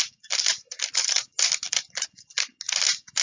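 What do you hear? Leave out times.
3x3 plastic puzzle cube turned quickly by hand through the Rb PLL algorithm.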